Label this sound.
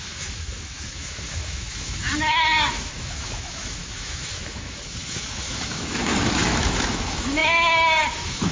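sheep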